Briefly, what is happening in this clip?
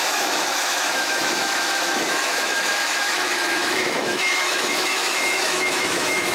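A 12-wheel dump truck's engine running steadily as its tipper bed is hoisted, with a load of dirt sliding and tumbling out of the back.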